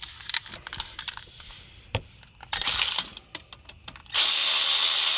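Metal tool clicks and clinks while bolts are undone on a golf cart's Robin 350cc engine. About four seconds in comes a loud, steady rushing noise lasting about two and a half seconds, after a shorter burst of the same kind.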